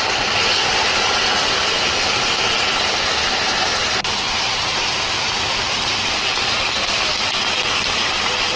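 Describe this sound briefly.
Onions and minced meat frying in a pan, with a steady sizzle.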